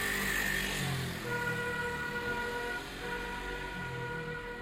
Anren Street, Shanghai - soundwalk
Walking inside the old neighborhoods, Binaural recording, Zoom H6+ Soundman OKM II
Shanghai, China, 25 November 2013